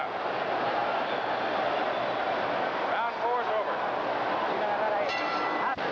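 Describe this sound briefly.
Boxing arena crowd noise, a steady din of many voices shouting, with whistles rising and falling above it at several moments.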